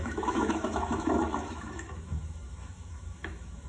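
American Standard Cadet 3 toilet flushing: water rushing and swirling out of the bowl, loudest in the first second and a half, then dying down to a quieter, steady flow. A single sharp click comes about three and a half seconds in.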